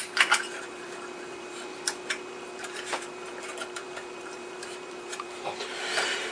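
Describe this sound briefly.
Light metallic clicks and clinks of hands handling the copper-plated metal chassis of an old TV booster.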